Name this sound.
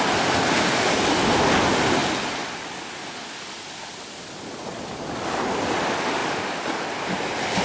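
surf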